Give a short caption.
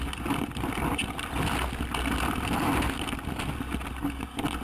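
Mountain bike rolling down a rough trail of loose limestone rocks: tyres crunching over stones and the bike rattling with many quick knocks, over a steady low wind rumble on the microphone.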